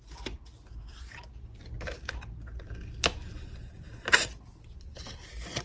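Washi tape being peeled off die-cut patterned paper, with faint paper rustling and a few short, sharp rips, the sharpest about three and four seconds in.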